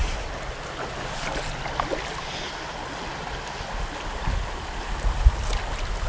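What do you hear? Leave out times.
Steady rush of a shallow river, with wind gusting against the microphone in uneven low rumbles.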